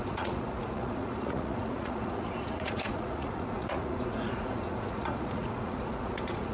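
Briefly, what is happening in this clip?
Several separate sharp clicks and light knocks at irregular intervals over a steady low hum.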